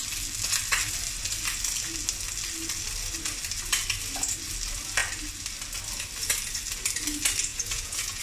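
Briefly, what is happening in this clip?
Hot oil sizzling steadily around a piece of threadfin fish pan-frying in a wok, with scattered small crackles and pops throughout.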